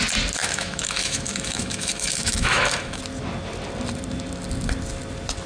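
Papery garlic skins rustling and tearing as cloves are peeled by hand, with small sharp crackles throughout and a longer rustle about two and a half seconds in.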